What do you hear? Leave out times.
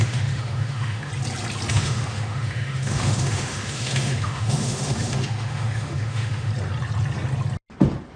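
Water running from a tap into a stainless steel sink, splashing unevenly as a young chimpanzee plays in the stream.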